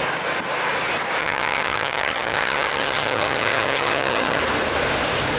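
Airbus A380's four turbofan engines during a low, slow flypast: a loud, steady jet noise that grows brighter and hissier from about one and a half seconds in as the airliner comes close and passes.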